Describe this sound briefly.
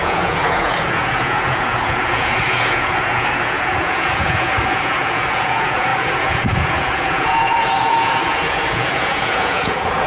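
Lift car travelling: a steady hum and rumble of the cabin in motion, with a few knocks.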